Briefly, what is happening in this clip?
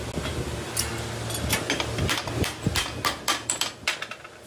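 Steel parts of a piston casting die and hand tools clanking and clinking irregularly as the die is handled and set up, over a steady low machinery hum.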